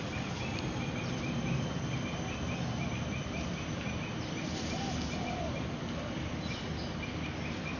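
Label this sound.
ambient noise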